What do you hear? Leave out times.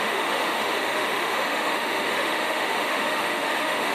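Gas blowtorch flame burning with a steady, loud hiss as it heats a copper cable lug filled with molten solder, while the stranded copper cable end is lowered into the solder.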